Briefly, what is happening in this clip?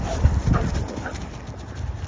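A greyhound's paws thudding on lawn in quick, irregular beats as it runs.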